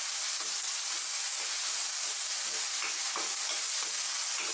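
Chopped onion, tomato and chilli sizzling in hot oil in a wok, stirred with a wooden spoon that scrapes against the pan in short, repeated strokes over a steady frying hiss.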